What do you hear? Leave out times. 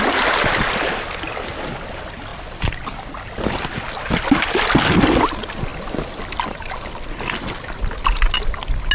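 Shallow seawater splashing and trickling around rocks and seaweed as a hand rummages through a rock pool, with a few sharp knocks of stone or shell.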